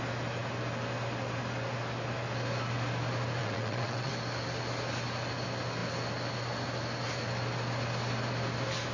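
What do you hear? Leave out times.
Steady low mechanical hum of building ventilation machinery.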